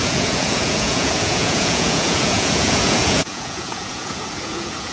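Laurel Falls, a 40 ft waterfall, rushing steadily into its pool. The sound drops suddenly to a softer rush about three and a half seconds in.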